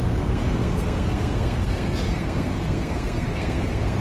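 Steady low rumble of a passenger ship's engines, heard from its deck.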